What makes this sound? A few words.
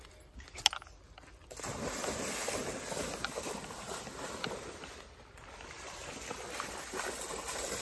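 dog splashing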